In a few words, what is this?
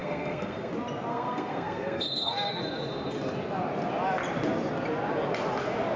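whistle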